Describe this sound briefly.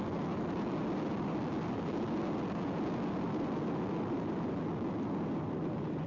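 Jet airliner on its landing rollout on a wet runway, heard from inside the cabin: a loud, steady rushing roar of engines and airflow.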